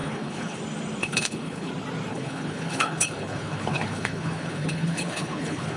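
A handful of light metallic clinks at irregular intervals, like tools and metal parts being handled during leaf spring repair work, over a steady low hum.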